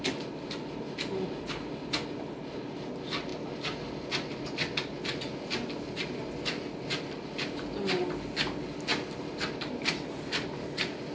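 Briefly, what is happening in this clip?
Hands squeezing and stirring through a plastic basin full of pomegranate arils, crushing them to release the juice.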